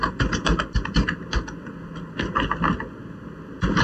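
Computer keyboard typing: short key clicks in quick irregular runs, with a brief pause about two seconds in.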